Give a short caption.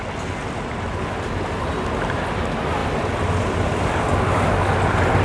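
Twin Yamaha outboard motors running at low speed on a cabin boat, a steady low hum with water washing along the hull, growing steadily louder as the boat comes closer.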